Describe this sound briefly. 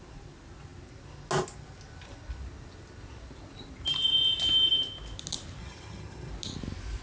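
A few faint sharp clicks and taps, scattered.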